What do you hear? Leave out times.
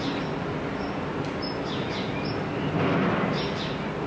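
Small birds chirping in short, high calls over a steady background noise.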